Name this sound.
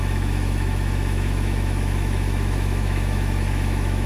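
tractor engine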